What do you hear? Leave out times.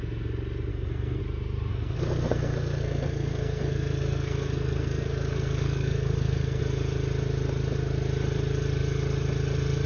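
Side-by-side utility vehicle's engine running steadily as it drives along a dirt track, with a broad rushing of wind and tyre noise.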